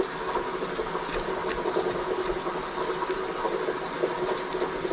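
A steady hum in the background, with a few faint scrapes and taps as a fillet knife cuts the shoulder meat off a channel catfish on a board.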